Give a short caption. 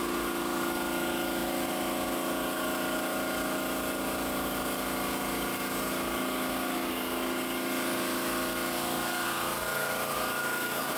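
Park Industries Saber 5-axis CNC bridge saw's diamond blade cutting a stone countertop slab: a loud, steady whine of several tones that starts abruptly.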